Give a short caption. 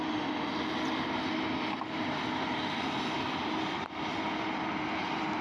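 Komatsu PC200 hydraulic excavator's diesel engine running steadily as the machine works.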